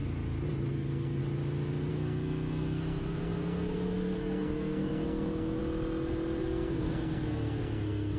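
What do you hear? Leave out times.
Aprilia RSV4 Factory's V4 engine under way, its note rising and falling over and over as the throttle is worked, with sudden drops in pitch a few times.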